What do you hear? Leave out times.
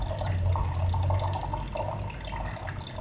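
Water running steadily from a kitchen tap, with scattered small clicks and knocks.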